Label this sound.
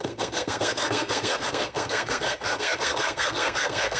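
tile rubbing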